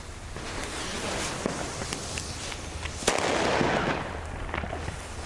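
Firecrackers going off all around: a steady crackle of scattered pops, with a sharper bang about three seconds in followed by a rumbling echo.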